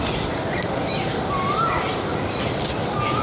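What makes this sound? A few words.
bird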